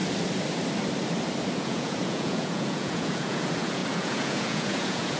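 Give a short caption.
Sea surf breaking and washing up onto a sandy beach: a steady rush of white water that swells briefly now and then as a wave crashes.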